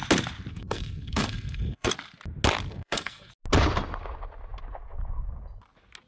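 SA80 A3 5.56 mm assault rifle firing: a quick burst of about five shots, then single shots about every half second, the last one echoing and rumbling away for about two seconds. A few faint clicks follow near the end.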